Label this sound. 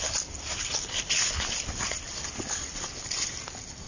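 rustling vegetation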